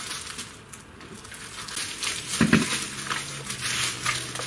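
Plastic and bubble-wrap packaging crinkling and rustling as it is pulled off and handled, growing busier and louder about two seconds in.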